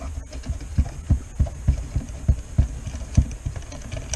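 Soft, uneven knocks and handling sounds, about three a second, from an Allen (hex) key being turned in a Jumper T12 transmitter's plastic case to free the module.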